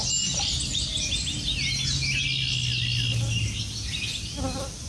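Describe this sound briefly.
Songbirds chirping and trilling, several at once.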